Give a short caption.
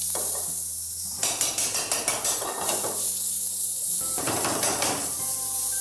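King oyster mushroom pieces sizzling in hot oil in a nonstick frying pan. The sizzle swells and eases in waves.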